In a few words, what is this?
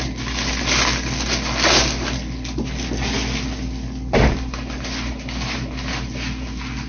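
packaging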